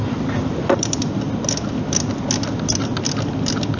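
Hand ratchet clicking in short strokes, about three clicks a second, as the front fork clamp bolts are tightened; one louder knock about a second in.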